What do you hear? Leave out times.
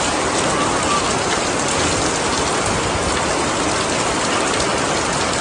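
Heavy squall rain pouring down in a steady hiss.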